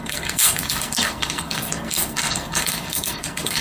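Crackling and irregular clicks as small can-badge kit parts are picked up and handled by hand, with one sharp click about half a second in.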